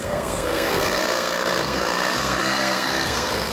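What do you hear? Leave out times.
Small dirt bike's engine revving hard and unevenly, its pitch rising and falling again and again, as the bike is pushed up a steep loose bank with the rear wheel spinning and throwing dirt.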